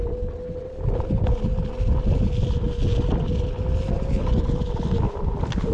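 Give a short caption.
Onewheel electric board's hub motor whining steadily as it rolls along a dirt trail.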